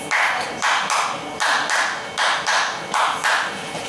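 Hand claps beating out a repeating rhythm, about nine sharp claps with alternating longer and shorter gaps between them, to teach a clap-along pattern.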